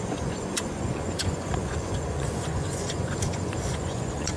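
Eating: a few short, sharp clicks and smacks as squid salad is chewed and picked up with a fork, one about a second in, another shortly after, and the loudest near the end.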